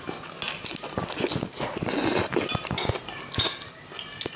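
Close-miked eating: crisp bites of a raw lettuce leaf and wet chewing, with many small clicks and smacks.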